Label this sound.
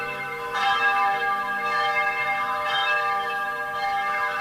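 church bell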